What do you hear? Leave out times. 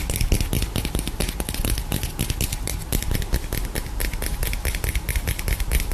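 Fingernails rapidly scratching and tapping a small hard plastic object held close to the microphone: a dense, fast run of fine ticks that goes on without a break.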